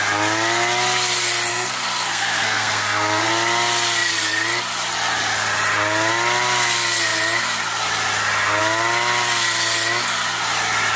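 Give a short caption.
Backpack brush cutter with a homemade rice-cutting cage attachment, its small engine running steadily as it is swept through standing rice stalks.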